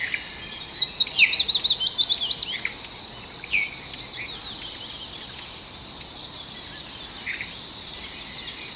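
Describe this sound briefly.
Birds chirping and calling.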